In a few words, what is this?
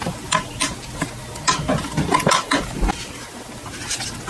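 sewing machine parts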